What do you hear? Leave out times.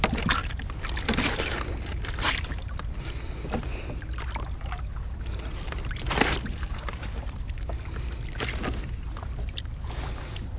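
Scattered knocks, clicks and rustles on a fishing kayak over a steady low rumble of water sloshing against the hull.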